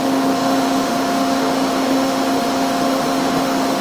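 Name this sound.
electrical hum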